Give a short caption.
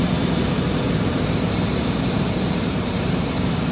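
Steady engine-and-propeller drone of a small propeller airplane in cruise, heard inside the cabin: a loud, unchanging low hum.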